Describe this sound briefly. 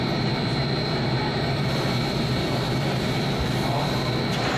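Steady roaring hum of a glassblowing hot shop, the sound of its gas-fired furnaces and ventilation running.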